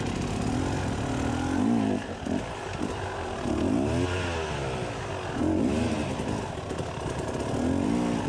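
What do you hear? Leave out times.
KTM enduro motorcycle engine revved up and down in repeated short bursts of throttle, the pitch climbing and falling again and again.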